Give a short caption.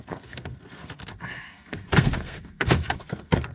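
Irregular knocks and clunks as the old WF-8955 converter section and its wiring are pulled down and out of an RV power-center cabinet.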